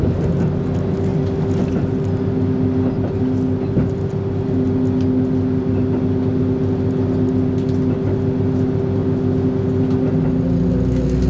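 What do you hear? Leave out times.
Diesel passenger train heard from inside the carriage while running, a steady rumble and whir of engine and wheels on the rails.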